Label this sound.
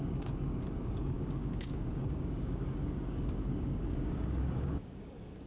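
truck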